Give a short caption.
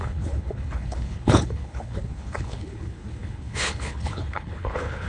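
English bulldog licking and mouthing soil with its face in the dirt: irregular wet licking, chewing and snuffling noises.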